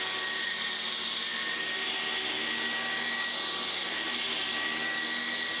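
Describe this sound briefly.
Sanitaire SC886 commercial upright vacuum running steadily with a high motor whine, picking up cat litter from carpet.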